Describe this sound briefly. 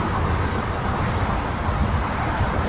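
Steady low rumble of a long freight train rolling past at a distance, with even noise across the band.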